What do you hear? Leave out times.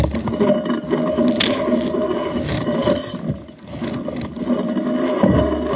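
Mountain bike being carried and pushed up wooden steps: irregular knocks, clatter and scraping of the bike and its mounted camera.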